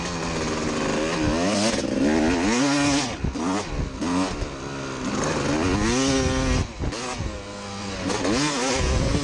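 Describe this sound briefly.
1992 Kawasaki KX250 two-stroke dirt bike engine being ridden hard. It revs up and falls back over and over as it climbs through the gears, shifts and comes off the throttle, with wind noise rushing over the microphone.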